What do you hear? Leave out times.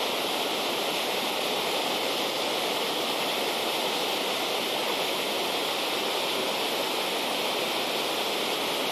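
Steady rush of muddy, storm-swollen river water churning and foaming along a bank of flood debris.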